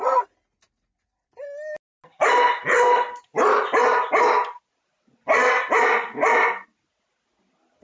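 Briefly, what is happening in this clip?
Beagles barking.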